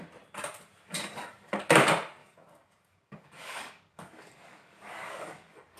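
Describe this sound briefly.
Large cardboard box being opened by hand: a run of irregular cardboard scrapes, rubs and knocks as the lid is lifted and the flaps are pulled back.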